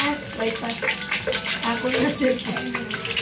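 Eggs frying in hot oil in a pan, sizzling steadily with irregular sharp pops and crackles.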